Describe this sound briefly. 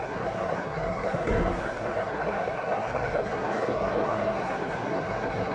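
Fiber laser marking machine running: a steady hum with a thin high whine.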